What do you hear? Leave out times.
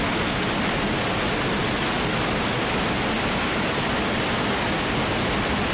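Small waterfall of river water pouring over smooth, water-worn granite into a churning pool: a steady, unbroken rush of falling and swirling water.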